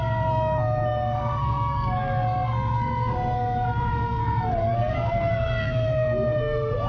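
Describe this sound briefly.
Fire engine sirens over a steady low engine drone.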